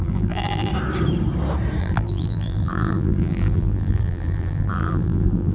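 Zwartbles sheep bleating faintly a few times, short separate calls over a steady low rumble.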